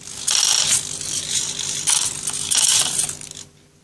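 MobBob biped robot's blue micro servos whirring with a high whine while the robot moves through a command, with three louder bursts: about half a second in, around two seconds and near three seconds. The plastic feet clatter on the mat. It stops just before the end.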